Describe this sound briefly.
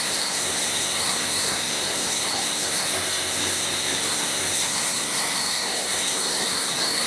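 Esky Co-Comanche coaxial electric RC helicopter in flight: a steady high motor whine over the hiss of its spinning rotors, holding an even pitch and level.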